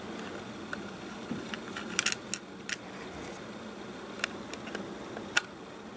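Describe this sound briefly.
Light clicks and taps of small screws, a screwdriver and the plastic holster being handled as the holster is screwed onto its drop-offset mount.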